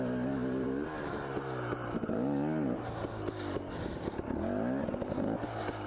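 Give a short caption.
Husqvarna TE250 two-stroke dirt bike engine under hard throttle on rough trail.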